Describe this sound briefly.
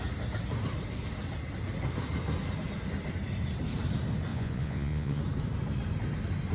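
Double-stack intermodal well cars of a freight train rolling past at trackside. Steel wheels on the rails make a steady, loud rumble, with repeated clicks as the wheel sets go by.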